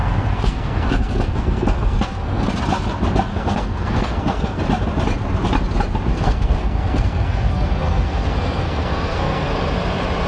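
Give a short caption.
Ganz articulated tram running on street track: a steady low rumble.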